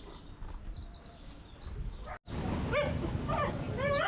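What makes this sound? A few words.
dog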